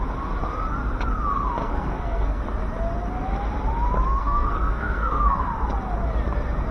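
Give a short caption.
Emergency vehicle siren wailing.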